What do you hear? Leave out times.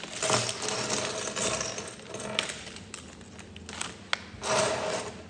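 Plastic Lego parts bags crinkling and rustling in irregular bursts as they are torn open and emptied, with small plastic bricks clicking and clattering onto a wooden table.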